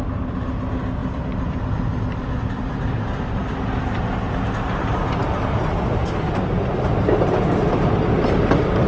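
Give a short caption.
Small diesel shunting locomotive and its wagons moving slowly through a rail yard.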